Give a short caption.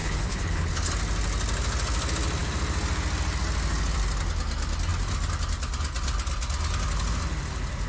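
Diesel engine of a Komatsu D41A crawler dozer running.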